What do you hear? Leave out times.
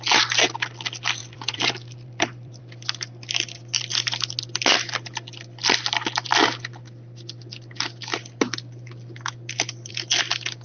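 Foil wrappers of Panini Contenders football card packs crinkling and tearing open by hand, in irregular crackly bursts, over a steady low hum.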